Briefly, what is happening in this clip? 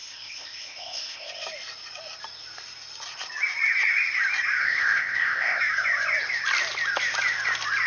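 Birds chirping in rapid repeated notes, in two long spells, over a steady high whine.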